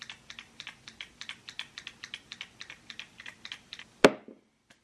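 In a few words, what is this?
tapping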